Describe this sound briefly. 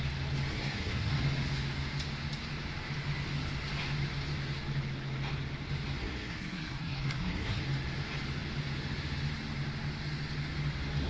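Inside a moving regional train carriage.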